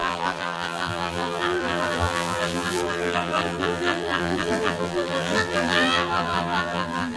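Studio audience applauding and cheering, with a dense clatter of handclaps and a rising whoop about five and a half seconds in.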